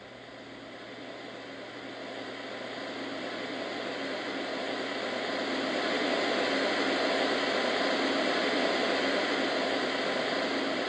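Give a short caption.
HoMedics SoundSpa sound machine playing a steady rushing noise through its small speaker.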